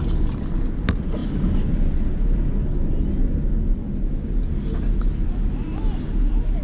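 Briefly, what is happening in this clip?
Airliner cabin noise.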